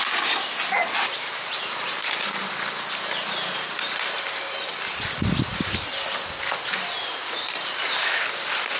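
Insects chirping outdoors in short, repeated high notes over a steady background hiss, with scattered sharp clicks and a brief low rumble about five and a half seconds in.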